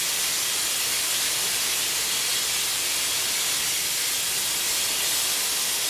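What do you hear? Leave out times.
Glassblowing lathe burner flame hissing steadily as it heats the glass joint of a fritted pressure funnel.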